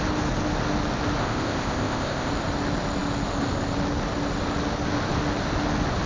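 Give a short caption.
Radio-controlled model airplane's motor and propeller droning steadily, heard from a camera mounted on the plane.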